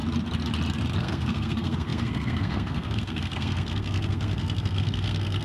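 Off-road mud truck's engine running steadily with a deep, even note.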